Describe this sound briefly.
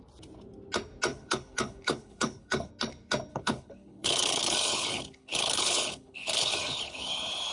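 Cordless impact wrench hammering at a seized, rusted bolt on a Peugeot 107's front hub, in several bursts, with a whine in the later bursts that rises and falls.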